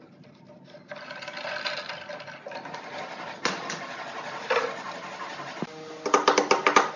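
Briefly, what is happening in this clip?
Workshop hand-tool sounds on wooden boards: scattered sharp knocks and clicks.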